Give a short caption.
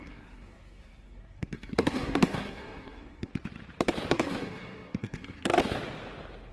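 Brothers Pyrotechnics 'The Big Show' firework cake (a Category 3 combination roman candle) firing its shots.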